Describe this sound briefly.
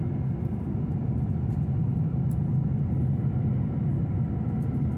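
Steady drone of an airliner in flight heard from inside the passenger cabin: engine and airflow noise, heaviest in the low range.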